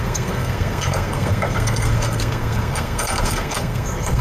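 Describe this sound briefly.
Metal hardware clicking and clinking as bolts and a brace are handled and test-fitted.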